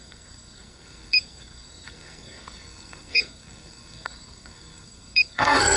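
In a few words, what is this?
drone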